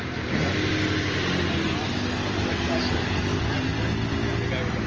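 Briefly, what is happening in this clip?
Car engines running at low speed as cars roll slowly past one after another, with people talking in the background.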